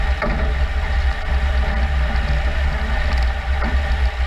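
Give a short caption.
Jarcrac Dual rubber-tracked forwarder driving along: its engine runs with a steady drone and a deep low hum, the tracks turning under it, with occasional short knocks.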